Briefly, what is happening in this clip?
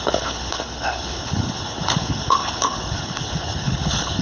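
A pickleball rally.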